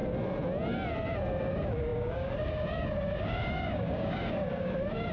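Brushless motors and propellers of an iFlight Nazgul5 5-inch FPV quadcopter whining in flight, the pitch rising and falling repeatedly as the throttle is worked. A steady low rumble of strong wind runs beneath it.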